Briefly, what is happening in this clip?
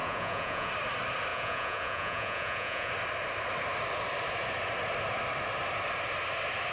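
Boeing 737-500's CFM56-3 turbofan engines running at taxi power as the airliner taxis up and rolls past close by: a loud, steady jet whine.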